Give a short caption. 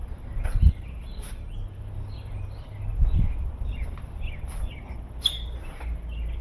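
Small birds chirping in short, repeated downward calls, over the knocks and scuffs of footsteps and handling as someone walks through a workshop.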